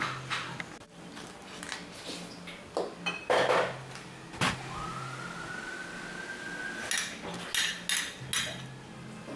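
Cooking utensils clinking and knocking against a wok and a small bowl: scattered sharp clinks, with a loud knock near the middle and a quick run of clinks near the end. A faint steady low hum runs underneath, and a thin rising tone sounds briefly just past the middle.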